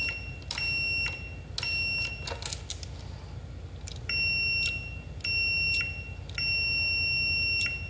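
Fluke 88 multimeter's continuity beeper sounding each time a momentary start button is pressed and closes the circuit, showing the switch makes contact. There are six steady high beeps: three short ones, a pause of about two seconds, then two short ones and a longer one of about a second.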